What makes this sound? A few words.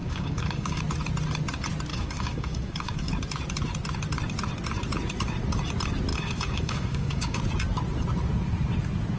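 spoon stirring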